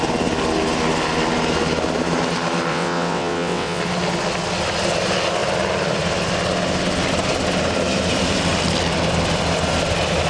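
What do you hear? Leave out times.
Sikorsky UH-60 Black Hawk helicopter flying past, its rotors and twin turboshaft engines running loud and steady.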